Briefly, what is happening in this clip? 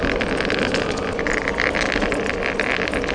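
Boosted Board electric skateboard running at top speed.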